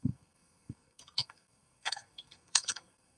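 Computer keyboard typing: a few short, irregular runs of key clicks, the first a duller low thump.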